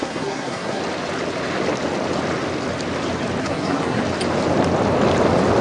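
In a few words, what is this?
wind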